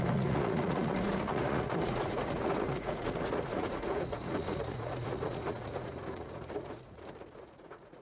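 Rain falling, a dense crackle of many small drops over a low steady hum. The hum drops out about one and a half seconds in and returns around four seconds in. The whole sound fades away toward the end.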